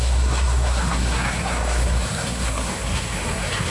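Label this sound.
wind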